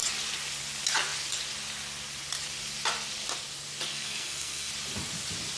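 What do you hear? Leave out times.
Light taps and clicks over a low hum.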